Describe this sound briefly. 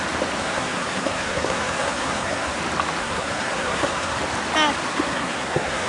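Shallow river water flowing over stones, a steady rushing hiss.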